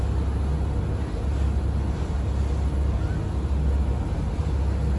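Steady low rumble of a passenger ferry under way at speed, its engines and wash running on without a break, with wind on the microphone on the open deck.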